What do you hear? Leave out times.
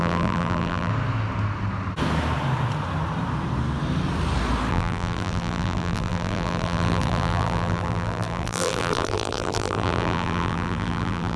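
Car engines revving hard as cars accelerate past one after another, their pitch climbing and dropping again and again.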